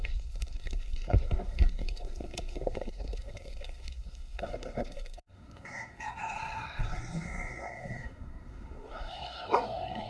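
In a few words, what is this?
animal call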